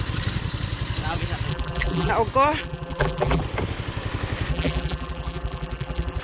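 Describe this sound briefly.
An ATV engine running steadily with a rapid, even pulsing chug, heard from on board the vehicle.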